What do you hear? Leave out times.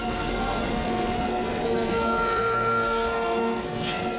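Woodworking CNC router with automatic tool changer cutting wood: a steady spindle whine and several machine tones over the hiss of the bit in the timber, the tones shifting as the head moves.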